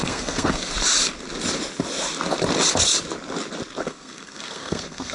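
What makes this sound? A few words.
footsteps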